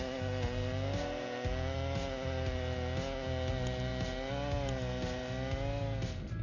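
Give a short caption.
Large Stihl chainsaw running at full throttle, cutting through a big oak log.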